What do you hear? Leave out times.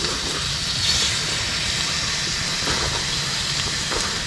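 Meat sizzling on a large iron griddle over a wood fire: a steady frying hiss with a few faint ticks.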